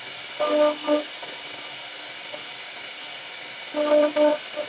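CNC router spindle carving a wooden door panel. A steady hiss runs throughout, with short pitched whines as the cutter bites: two about a second in and three in quick succession near the end.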